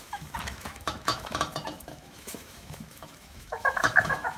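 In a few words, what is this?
puppy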